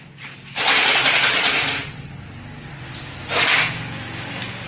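Rapid rattling from a small plastic jar being shaken, its contents clattering inside: one burst of about a second, then a shorter one near the middle.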